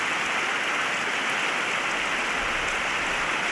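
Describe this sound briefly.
Shallow, fast river rushing over stones and rocks: a steady wash of water noise.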